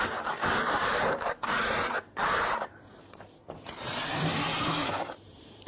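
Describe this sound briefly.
Thick frost being scraped off the inside walls of a chest freezer with a small hand scraper.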